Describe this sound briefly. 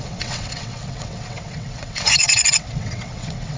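Great tit shuffling and working the moss lining of a wooden nestbox: faint rustling and scratching.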